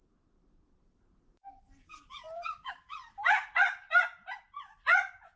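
A dog yelping: a run of about a dozen short, high-pitched yelps that starts about one and a half seconds in and is loudest near the end.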